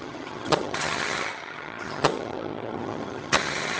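Three handgun shots at an indoor shooting range, about one and a half seconds apart, each sharp crack followed by a short echo off the range walls.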